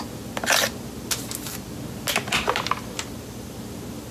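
Light, irregular clicks and knocks of hard plastic from a two-piece rice-washing colander, a white strainer basket nested in a pink bowl, being handled and turned. There is a sharp click right at the start and a cluster of clicks around the middle.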